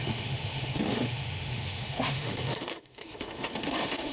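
Cardboard box insert and a clear plastic bag being handled, rustling and crinkling, with a few sharp knocks, over a steady low hum. The sound drops out briefly about three seconds in.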